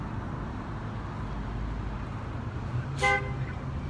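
Steady low rumble of street traffic, with one short car-horn toot about three seconds in.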